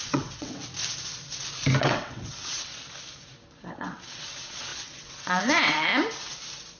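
Kitchen foil being cut in half with scissors and handled, a crackly rustle with a few sharper crackles. About five and a half seconds in, a short voice-like call rises and falls over it.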